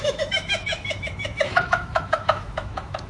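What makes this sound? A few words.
laughter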